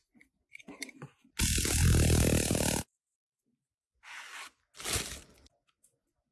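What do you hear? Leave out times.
Metal belt buckles, a snap-fastened leather strap and a folding metal tool being handled: scattered sharp clicks, snaps and light rattles.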